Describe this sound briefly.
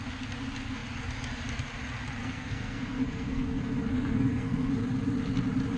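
Miniature ride-on backyard train running along its track: a steady low rumble of wheels on rail under a steady hum from the locomotive's drive.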